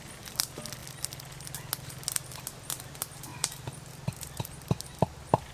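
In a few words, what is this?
knife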